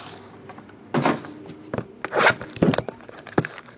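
Hands handling a trading-card box and its foil-wrapped pack on a table: a string of irregular knocks, rubs and rustles about a second apart.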